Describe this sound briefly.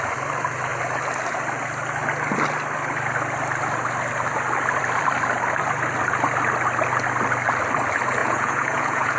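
Shallow rocky stream flowing over stones and small rock steps: a steady rush and trickle of water.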